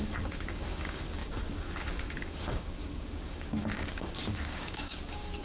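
Leather hides being handled: soft rustling with scattered light clicks and knocks as a hide is lifted and a thickness gauge is clamped onto its edge.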